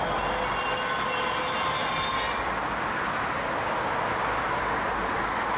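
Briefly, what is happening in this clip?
Freight train of intermodal wagons loaded with swap bodies rolling slowly past.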